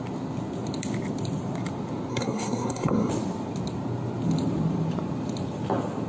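Small metal parts of a tubular knobset clicking and tapping as they are handled and taken apart with a screwdriver. One sharp click about three seconds in is the loudest, with a few lighter clicks around it.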